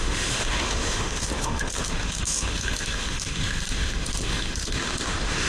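Steady rush of dam tailwater with a low rumble, with scattered light clicks and ticks as a spinning reel and its line are handled.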